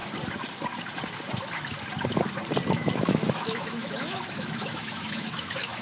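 Pond water lapping and splashing gently around a swimmer, with a cluster of small splashes a little over two seconds in.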